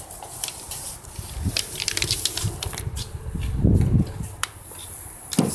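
Scattered clicks and knocks, with a dull thump about four seconds in and a faint steady hum in the middle.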